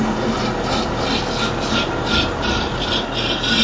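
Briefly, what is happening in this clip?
Distek VIP 4400 dissolution vessel washer running a wash cycle: water from its universal wash nozzle spraying and splashing against the inside of a glass dissolution vessel while the vessel drains.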